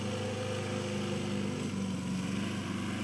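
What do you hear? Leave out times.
Gas walk-behind lawn mower engine running steadily while cutting grass, its level dipping slightly and coming back as the mower moves across the lawn.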